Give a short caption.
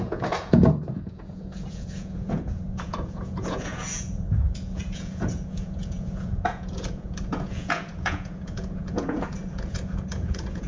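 Irregular clicks, taps and knocks of metal parts being handled and fitted onto a two-stroke motorcycle engine on a workbench, over a steady low hum.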